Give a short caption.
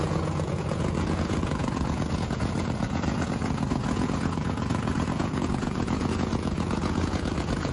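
Race car engine running steadily at idle for a leak test, after a new O-ring was fitted to its leaking oil tank cap.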